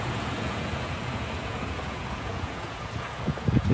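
City street traffic with a car engine running close by, a steady low hum. A few louder low bumps come near the end.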